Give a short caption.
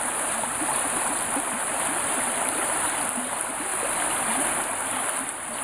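Muddy floodwater rushing across a road: a steady, continuous flowing noise with a strong high hiss.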